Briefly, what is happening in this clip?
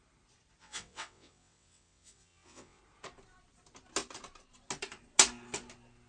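Metal and plastic parts of a Philips N1700-type VCR being handled and fitted: a few scattered clicks.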